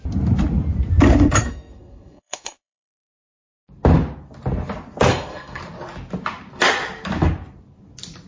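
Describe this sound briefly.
A string of separate knocks and clunks from household things being handled and put away.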